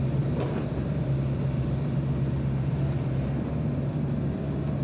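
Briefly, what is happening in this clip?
SANY mini excavator's diesel engine running steadily under hydraulic load as it digs and swings, with a few sharp knocks.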